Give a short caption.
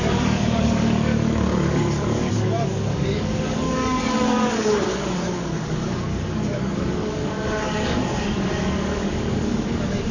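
A motor vehicle engine running steadily, with people's voices talking over it.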